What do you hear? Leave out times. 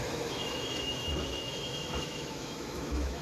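A large metal cooking pot being carried on poles and lowered onto a wood-fire stove.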